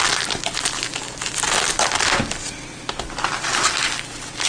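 Plastic cling wrap being peeled off a food container and crumpled by hand: irregular crinkling and crackling, with a few sharper snaps about two seconds in and again near the end.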